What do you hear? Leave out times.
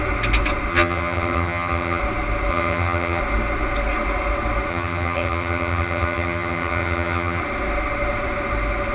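Boeing 767 flight deck on the landing rollout: a steady low rumble with airflow noise and a few constant tones from the engines and cockpit equipment, slowly fading as the airliner decelerates.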